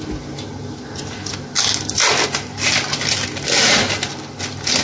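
Crinkling and rustling of wrapping being handled by hand, in a run of uneven bursts through the second half.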